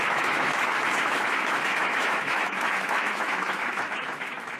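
Audience applauding: dense clapping that thins and fades away over the last couple of seconds.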